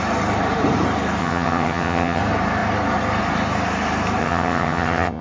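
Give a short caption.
Aveling & Porter geared steam locomotive moving slowly along the track, a steady hiss and mechanical running noise with a low, even drone underneath.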